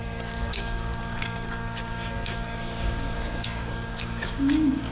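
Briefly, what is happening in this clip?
Close-up mouth sounds of eating by hand: chewing grilled chicken and rice, with many short, irregular wet clicks and smacks, over a steady low hum.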